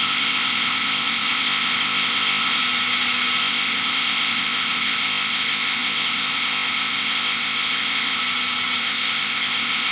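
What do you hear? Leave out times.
Personal push-down blender motor running continuously, blending chunks of watermelon, banana and apple with no water added.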